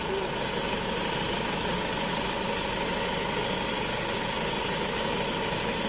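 Mahindra SUV's engine idling steadily.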